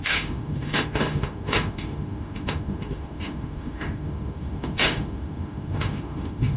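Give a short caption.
Sharp metal clicks and taps as the square steel tubes and bolts of a white metal mesh rack are handled and fitted together by hand.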